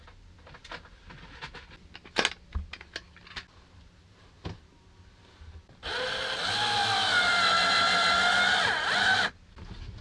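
A few light clicks and knocks of handling, then a power drill-driver spins up and runs steadily for about three and a half seconds, driving a screw, before stopping abruptly.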